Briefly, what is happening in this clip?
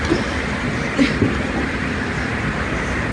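Knocks and thuds of shoes and hands striking a hollow plastic playground slide as someone climbs up it: scattered single knocks.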